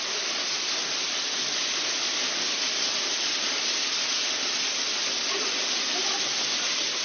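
Underground cave waterfall pouring steadily: a dense, even rush of falling water and spray.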